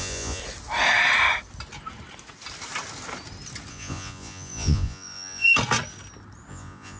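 Garden sounds: a brief, loud rustling burst about a second in, then a few short, high bird chirps and a sharp knock a little after the middle.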